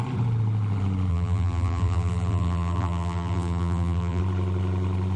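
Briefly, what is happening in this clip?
Dodge Charger engine starting.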